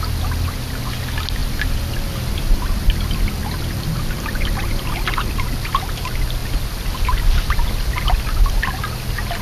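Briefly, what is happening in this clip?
Water trickling and dripping with small splashes around a canoe being paddled on calm water, over a low steady rumble.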